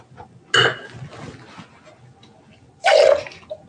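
A wine taster slurping a mouthful of wine, drawing air through it: a sharp sucking sound about a second in that trails off, then a second, shorter burst of mouth noise near the end.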